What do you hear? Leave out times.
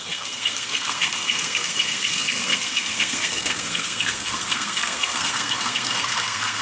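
Fleischmann HO model train running on tinplate track.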